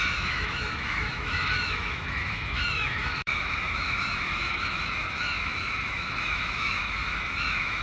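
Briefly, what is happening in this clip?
A large flock of crows cawing and calling together in the treetops, a continuous noisy din of many overlapping voices.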